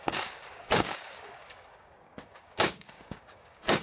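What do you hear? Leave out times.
Rapid semi-automatic rifle fire in quick strings of shots, with short pauses between the strings.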